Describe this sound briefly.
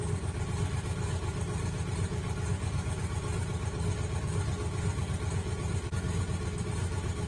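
Turbocharged 5.3-litre LS V8 running at idle just after starting, with no thermostat fitted, as it warms up while oil pressure is watched.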